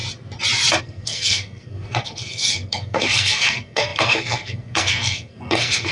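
A metal spoon scraping the inside of a plastic crème fraîche tub to get out the last of it, in short repeated rasping strokes about two a second, with an occasional light click of spoon on plastic.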